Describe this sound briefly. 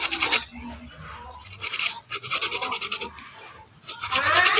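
Fine sandpaper rubbed by hand over a small blender part to take off old glue residue, in quick back-and-forth strokes that come in about four short bursts with brief pauses between.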